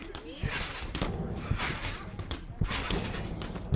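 Trampoline bouncing: the mat gives a dull thump about every half second as someone lands on it and springs back up, with faint voices in the background.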